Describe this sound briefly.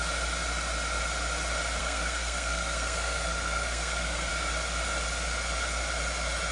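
Small handheld craft heat gun blowing steadily, a continuous rush of air with a high fan whine, as it heats wet epoxy resin to thin and spread the white pigment paste.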